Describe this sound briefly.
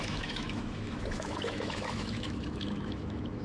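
Steady wind and small lapping waves on a GoPro's microphone at the water's edge, with light handling clicks.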